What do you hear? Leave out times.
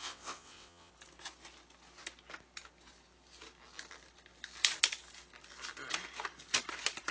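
Packaging of a cardboard Pokémon card collection box being torn open and crinkled by hand.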